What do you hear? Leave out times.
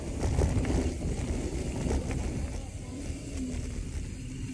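Wind buffeting the microphone and a mountain bike's knobby tyres rolling fast over a dirt trail, with a few sharp knocks from bumps.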